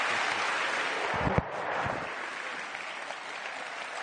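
Audience applauding steadily. A low thump comes about a second in, and after it the applause is a little quieter.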